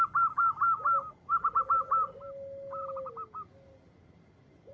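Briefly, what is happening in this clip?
Zebra dove (perkutut) cooing: a short low note.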